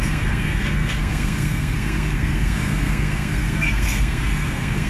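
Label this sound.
ship engine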